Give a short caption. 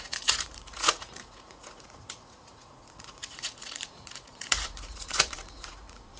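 Trading-card pack wrappers being torn open by hand.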